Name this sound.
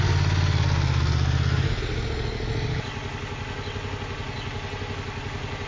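motorcycle engine, water tap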